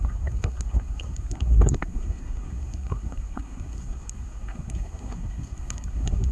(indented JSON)
{
  "title": "Utena, Lithuania, ice study",
  "date": "2021-02-19 16:10:00",
  "description": "Tiny ice on a small river. Multichannel recording: omni, geophone, contact mics.",
  "latitude": "55.52",
  "longitude": "25.59",
  "altitude": "100",
  "timezone": "Europe/Vilnius"
}